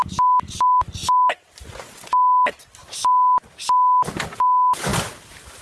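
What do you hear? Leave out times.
An ATV engine running and revving.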